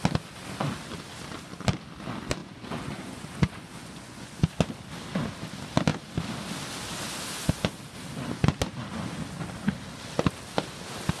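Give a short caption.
Aerial firework shells bursting in an ongoing display: sharp bangs at irregular intervals, sometimes several close together, over a continuous low rumble of echoing booms.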